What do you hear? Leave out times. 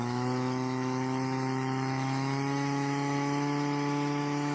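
Portable fire pump's engine running.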